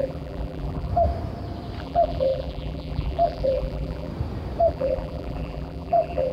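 Male common cuckoo calling its two-note cu-coo, the second note lower than the first, six times in steady succession at about one call every second and a quarter. Faint, high chirps of other small birds come and go behind it.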